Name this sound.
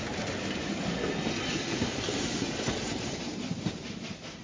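steam train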